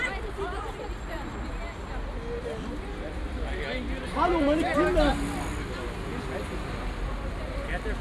kottbusser damm, trouble - man fighting with police
27.09.2008 16:45
kottbusser damm after skater marathon, huge traffic chaos, two drivers obviously just have had a fight, one is attacking a policemen, which causes him trouble...
27 September, 16:45